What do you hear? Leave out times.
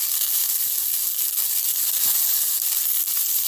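Meat sizzling on a charcoal barbecue grill: a steady hiss with occasional small pops.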